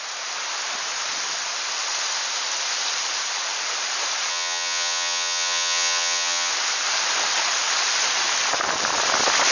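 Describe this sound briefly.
Rushing white water of a river rapid, heard close up from a kayak running it: a steady, loud rushing hiss.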